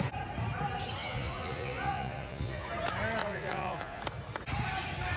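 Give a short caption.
A basketball bouncing on a hardwood gym floor.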